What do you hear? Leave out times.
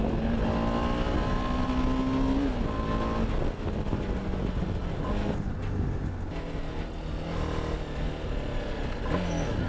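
BMW G 310 RR's single-cylinder engine running under way, with wind rushing past.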